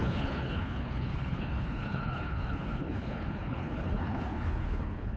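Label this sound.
tractor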